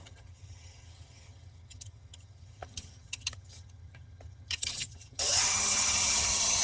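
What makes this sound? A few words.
cordless drill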